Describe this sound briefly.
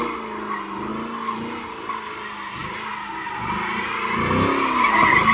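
A car sliding in circles with its tires squealing.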